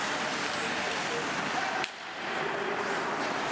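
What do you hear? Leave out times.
Ice hockey game sounds: skates scraping on the ice, sharp clacks and thuds of sticks, puck and boards, and brief shouts from players and spectators. The din is loud for the first two-thirds.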